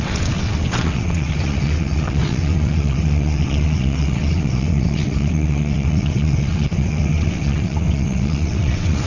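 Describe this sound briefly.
Footsteps crunching and rustling through dry leaf litter and undergrowth, with scattered clicks and brushing, over a steady high-pitched drone.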